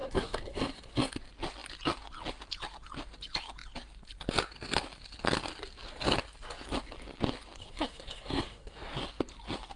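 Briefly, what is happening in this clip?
Close crisp crunching as a person bites and chews a brittle white disc-shaped snack.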